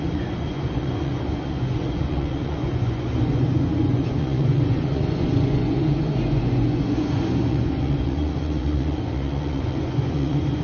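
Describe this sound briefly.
Steady low rumble of a gas-fired rotating tandoor oven running, with a steady high whine on top.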